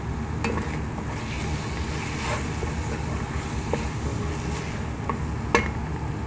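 Wooden spatula stirring chicken pieces frying in a pan, with occasional sharp knocks against the pan, the loudest about five and a half seconds in, over a steady low rumble.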